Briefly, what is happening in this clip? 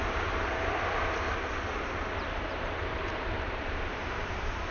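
Boeing 787-9 Dreamliner's twin turbofan engines at takeoff thrust during the takeoff roll: a loud, steady rumble with a faint whine, fading somewhat as the airliner accelerates away down the runway.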